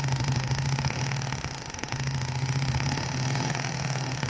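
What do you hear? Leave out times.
Suzuki Smash four-stroke single-cylinder engine idling steadily, with a rapid, even ticking from the spark jumping a small air gap between the ignition lead and the plug terminal. This is a spark test of a newly fitted Apido racing ignition coil.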